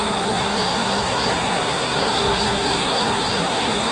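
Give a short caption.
Insects chirping in a steady, high, pulsing trill over a faint outdoor hiss.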